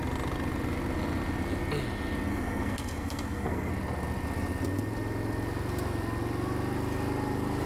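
ATV engine running steadily as it rides along a forest track, with a few sharp clicks about two to three seconds in.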